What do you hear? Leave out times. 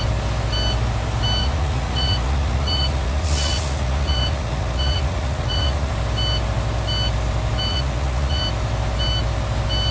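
Heavy truck diesel engine held at raised revs to pump up the air brake system.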